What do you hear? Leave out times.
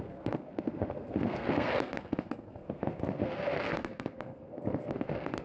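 Starmine fireworks.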